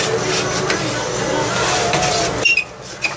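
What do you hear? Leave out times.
Irregular clicks and knocks of plastic parts as an HP inkjet all-in-one printer is handled and taken apart by hand, over a low steady hum.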